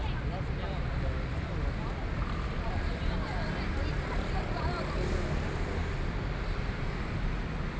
Sec., Zhongxiao E. Rd., Xinyi Dist., Taipei City - soundwalk
Taipei City, Xinyi District, 基隆路地下道